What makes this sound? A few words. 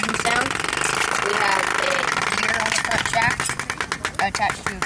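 belt drive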